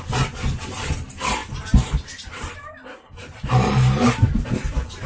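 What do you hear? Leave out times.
A golden retriever and a black Labrador tussling on a bed.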